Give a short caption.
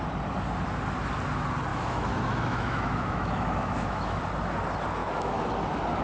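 Road traffic at an intersection.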